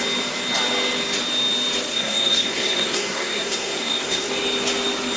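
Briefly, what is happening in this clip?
Paper tube factory machinery running.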